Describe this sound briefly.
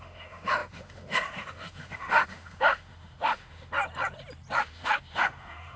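Dogs barking in play.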